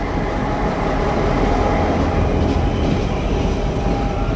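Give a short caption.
A pair of CN diesel locomotives running light, their engines droning and rumbling.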